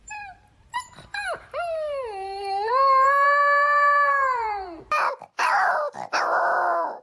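A husky puppy gives a few short yips, then a long howl of about three seconds that dips in pitch and rises again. About five seconds in, a second fluffy puppy lets out three short, hoarse yowling barks.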